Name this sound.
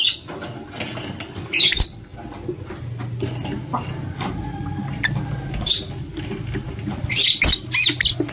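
lovebird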